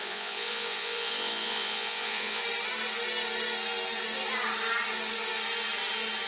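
DJI Mavic Mini drone hovering close by, its four caged propellers giving a steady buzzing whine of several tones over a hiss. The pitch wavers briefly a little past the middle as the motors adjust to hold position.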